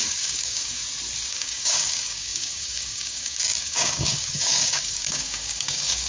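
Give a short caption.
Bacon-wrapped meat skewers sizzling in a wire grill basket over glowing charcoal: a steady high hiss with scattered sharp pops and crackles.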